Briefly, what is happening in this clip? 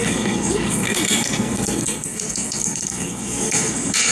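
Fingers handling and pressing slime in small clear plastic tubs: scattered sharp clicks and sticky crackles.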